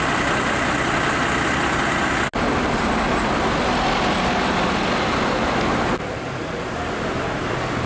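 Steady vehicle noise in the street: a fire engine's diesel idling with traffic around it. The sound breaks off for an instant about two seconds in and drops slightly in level about five and a half seconds in.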